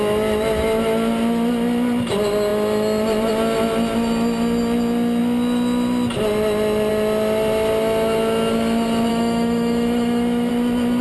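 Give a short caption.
Renault Clio Cup race car's four-cylinder engine under hard acceleration, heard from inside the cockpit. Its pitch climbs steadily and drops sharply at each of about six upshifts.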